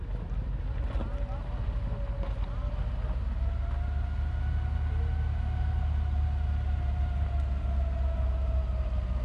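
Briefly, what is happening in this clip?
Off-road vehicle engines running slowly on a rough dirt track.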